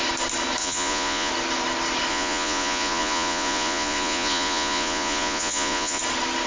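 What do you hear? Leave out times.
Steady electrical hum with several fixed tones, broken by short clicks.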